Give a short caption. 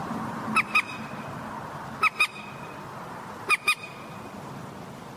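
Recorded calls of rails, the swamphen and moorhen kind, played back as a lure for bird trapping.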